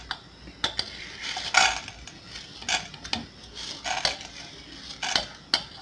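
Light, irregular clinks and taps of a bowl and utensils against a nonstick frying pan as urad dal is tipped in to dry-roast with chana dal, with no oil sizzling.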